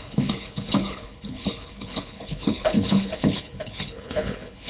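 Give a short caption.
A new spin-on oil filter being screwed on by hand.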